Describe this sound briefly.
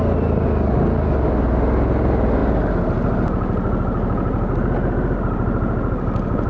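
Harley-Davidson Sportster S's Revolution Max 1250 V-twin on its stock exhaust running under way.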